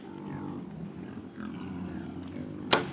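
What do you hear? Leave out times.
Feral hogs grunting at a feeder.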